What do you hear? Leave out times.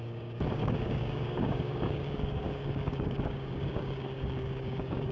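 Inline-four sport motorcycle engine running at steady, nearly constant revs while riding.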